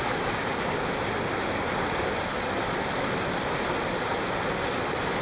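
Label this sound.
whitewater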